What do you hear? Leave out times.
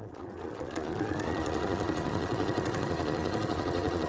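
Sewing machine stitching fabric scraps together.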